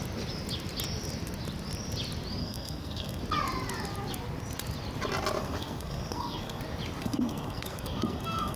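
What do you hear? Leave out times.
Small birds chirping outdoors.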